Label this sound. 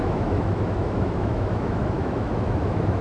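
stream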